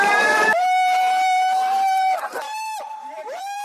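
Water-slide riders screaming: a rising yell over rushing water, then, after a sudden cut, a long high held scream of about a second and a half and further screams that rise at the start and drop away at the end.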